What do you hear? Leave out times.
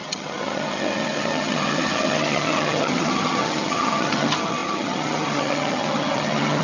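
Forklift truck running at low speed, a steady mechanical hum with faint whining tones.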